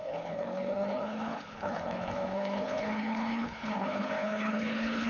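Lada 2107 rally car's four-cylinder engine accelerating hard. Its pitch rises in three pulls, broken by two short gaps where the driver shifts up, then the engine drops off near the end.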